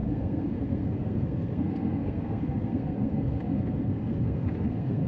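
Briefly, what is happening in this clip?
Steady engine and airflow noise inside the cabin of an Airbus jet airliner in flight, its turbofan engines running evenly.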